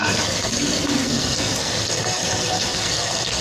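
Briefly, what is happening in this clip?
Chopped onions sizzling in hot oil in a frying pan as they are stirred, a steady frying hiss.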